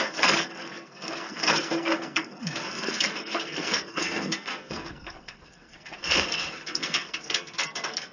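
Tangled scrap electrical wire and appliance cords being pulled out of a bucket and dropped into a plastic crate: a rustling clatter of many small knocks and clicks, with a few louder bursts.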